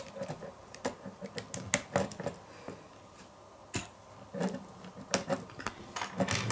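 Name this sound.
plastic building toy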